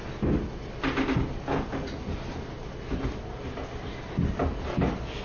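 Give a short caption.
Wooden cabinet door panel knocking against the front of a built-in dishwasher as it is fitted into place.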